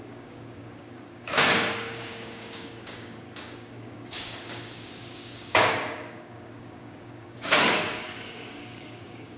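Clamping mechanism of a longitudinal seam welder working, with four sharp clacks that each die away over about half a second, the last as the foot pedal is pressed, and a few faint clicks between, over a steady low machine hum.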